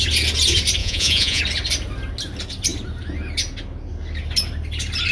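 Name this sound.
bird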